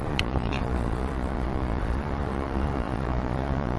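City street ambience: a steady low hum of traffic, with a couple of light clicks about half a second in.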